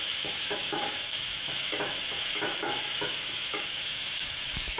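Diced green capsicum sizzling in oil in a nonstick frying pan while a spatula stirs and scrapes it, in uneven strokes roughly twice a second: the capsicum being lightly sautéed.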